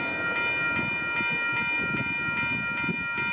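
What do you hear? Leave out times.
Diesel-electric passenger locomotive, a Siemens Charger SC-44, sounding its multi-note air horn as it approaches.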